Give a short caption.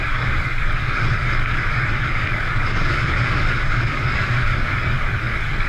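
Steady rushing noise of wind on the microphone of a handlebar-mounted camera, mixed with the rumble of mountain bike tyres rolling over a gravel road at race pace.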